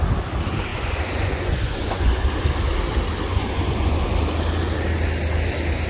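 Wind rumbling on the microphone over a steady rushing hiss of flowing water.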